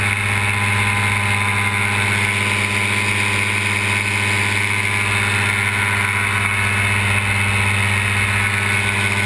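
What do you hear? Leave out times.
Simonini two-stroke paramotor engine and propeller running steadily at cruising throttle in flight.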